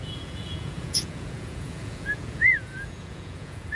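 A stray dog whining in short, high, rising-and-falling whimpers, twice around the middle and twice near the end, over a steady low hum of distant traffic. A single sharp click comes about a second in.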